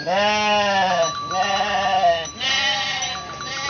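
Garut sheep bleating: four long bleats, one after another.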